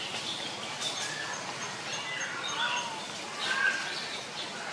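Outdoor tree-canopy ambience: birds chirping and calling here and there over a steady hiss, with a louder chirp a little under four seconds in.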